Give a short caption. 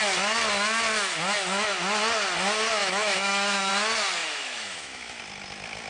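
Husqvarna 562 XP two-stroke chainsaw limbing a felled trunk.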